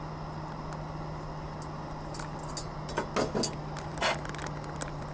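Boiled water being poured from a small stainless steel pot into a paper freeze-dried meal pouch, then several sharp metal clanks as the pot is set down and the pouch crinkling as it is handled, about halfway through. A steady low hum runs underneath.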